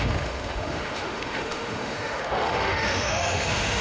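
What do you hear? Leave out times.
Bicycle ridden over rough concrete.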